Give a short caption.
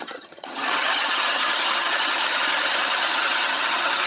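Electric CIM motors and gearbox spinning the reel of a remote-controlled reel lawn mower as it cuts grass: a steady, loud whir.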